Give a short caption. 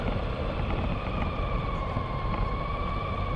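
RC car's motor whining as it is driven, the pitch rising and falling again and again with the throttle, over a steady rough rumble from the wheels on the pavement.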